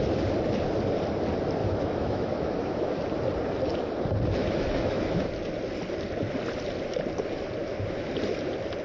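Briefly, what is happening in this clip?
Rushing river water around a kayak running a shallow shoal of small rapids.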